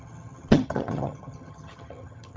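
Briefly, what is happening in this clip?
Wooden speaker cabinet being handled and set down.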